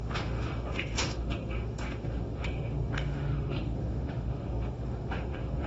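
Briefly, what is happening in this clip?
A person chewing a mouthful of soft pancake, with scattered small mouth clicks and smacks.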